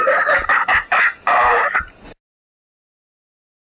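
A loud, choppy, voice-like sound that cuts off abruptly a little over two seconds in.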